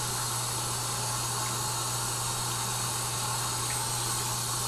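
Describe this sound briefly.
Bathroom tap running into a sink.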